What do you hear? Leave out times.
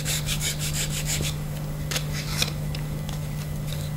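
Small knife blade scraping krummhorn reed cane in quick, short, faint strokes while profiling (thinning) the cane.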